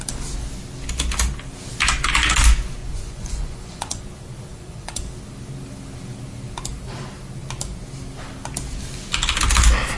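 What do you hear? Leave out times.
Computer keyboard typing: keys clicking in quick, irregular runs, fairly quiet.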